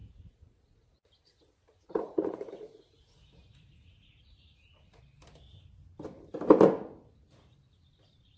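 Two short, loud bursts of mechanical noise about four seconds apart while the lug nuts of a pickup's front wheel are being taken off. Small birds chirp throughout.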